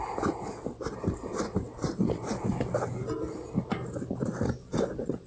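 Mountain e-bike tyre bead being worked off the rear rim by hand: irregular rubber scrapes, squeaks and sharp clicks.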